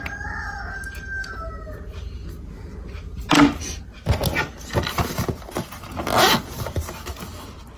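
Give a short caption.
A zippered handbag being handled and rummaged through. Rustling and scraping, with many sharp clicks and knocks from items and the bag's fittings.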